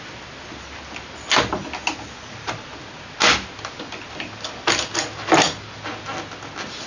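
Scattered metal clicks and knocks as a uPVC door's multipoint lock strip is slid and lifted into place in the door edge, with the loudest knock about halfway through.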